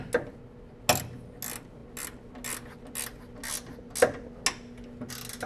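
An 18 mm ratcheting wrench clicking as a bolt is tightened by hand, in short repeated strokes about twice a second.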